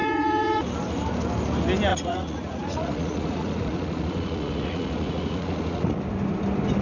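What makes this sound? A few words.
bus horn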